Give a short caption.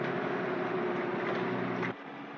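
Truck engine running steadily as the truck drives.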